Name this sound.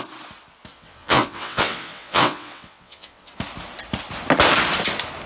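pistol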